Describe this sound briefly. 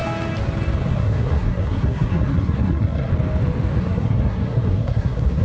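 Wind buffeting a microphone moving fast downhill: a steady, heavy low rumble, mixed with the roll of longboard wheels on asphalt.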